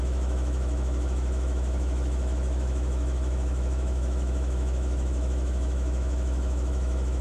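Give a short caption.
Robinson R22 helicopter's piston engine and rotor running steadily, heard from inside the cabin, with a strong low drone.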